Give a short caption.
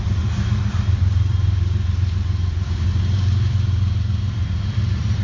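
Norfolk Southern freight train's diesel locomotives running, a loud, steady low engine drone.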